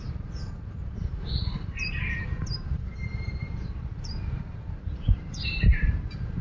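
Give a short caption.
White-eye chirping in short, high, scattered calls. Under them is a steady low rumble, and a few dull thumps come through.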